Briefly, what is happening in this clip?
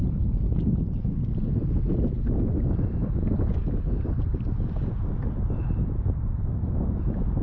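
Wind buffeting the microphone in a steady low rumble, with a few brief knocks over it.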